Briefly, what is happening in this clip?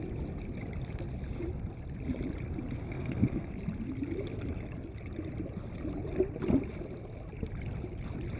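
Water rushing and gurgling around an underwater action camera's waterproof housing as a small sailboat moves through the water, muffled and swelling and fading.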